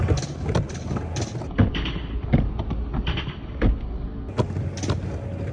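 Skateboards rolling on a wooden mini ramp: a steady wheel rumble broken by many sharp clacks and slaps of boards hitting the ramp and coping.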